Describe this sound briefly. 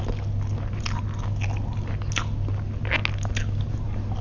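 Close-miked chewing of a mouthful of pork belly tossed with lemongrass and kumquat: repeated crunching and wet mouth sounds at an irregular pace.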